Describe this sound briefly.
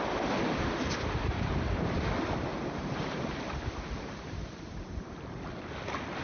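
Ocean surf washing up a sandy beach, swelling and ebbing as the waves come in, with wind buffeting the microphone.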